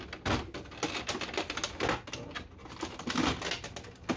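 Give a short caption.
Hard plastic panels of a Canon Pixma MG6220 inkjet printer clicking, knocking and rattling in quick irregular succession as the scanner top cover is lifted and shifted and a screwdriver pries at the side-cover latch tabs.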